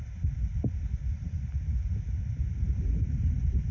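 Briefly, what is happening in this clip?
Wind buffeting a phone microphone outdoors: an uneven low rumble that surges and drops in gusts, with a few soft knocks.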